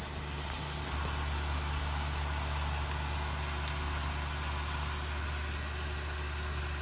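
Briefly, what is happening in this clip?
Steady low mechanical hum that runs without change, with no other clear sound.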